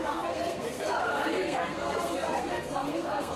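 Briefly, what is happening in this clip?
Overlapping chatter of many people talking at once, with no single voice standing out.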